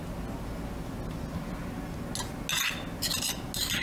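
Metal spoon scraping and clinking against the inside of a stone mortar, scooping out pounded lemongrass paste, in several quick strokes from about halfway in.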